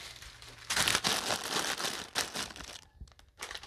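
Plastic snack and instant-noodle packets crinkling as they are handled and packed into a plastic storage bin. The crinkling is loudest in the middle and pauses briefly about three seconds in.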